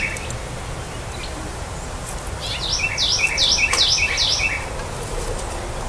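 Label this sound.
bird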